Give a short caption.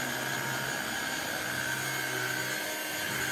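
Black+Decker Powerseries+ 16V MAX cordless stick vacuum running, its motor giving a steady whine over rushing air as it is pushed across a hard floor.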